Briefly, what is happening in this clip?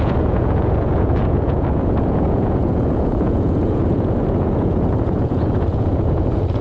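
Royal Enfield Himalayan's single-cylinder engine running steadily while the motorcycle is ridden off-road.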